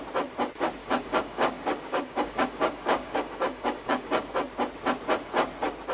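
Steam locomotive chuffing steadily at about four puffs a second as it pulls away, fading out near the end.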